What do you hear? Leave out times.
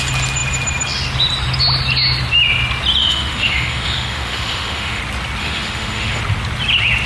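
Wild birds chirping and calling outdoors: many short, high notes from several birds throughout, over a steady low hum and a soft background hiss.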